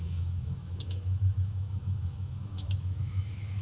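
Computer mouse clicking as polygon vertices are placed on a map: two quick double ticks, about a second in and near three seconds in, over a steady low hum.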